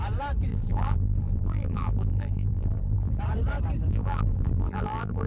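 Men talking over a steady low rumble of a car's engine and road noise, heard inside the cabin. The rumble changes character near the end, about four and a half seconds in.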